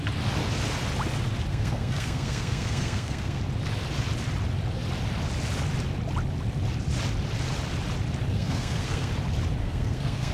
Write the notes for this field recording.
Recorded on a Fostex FR-2LE Field Memory Recorder using a Audio Technica AT815ST and Rycote Softie on board the yacht "Carnival"